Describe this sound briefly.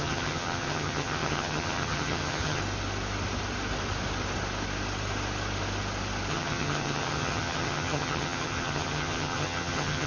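Viking 130 aircraft engine idling steadily with its propeller turning, run up after a fresh start to get the liquid cooling system going.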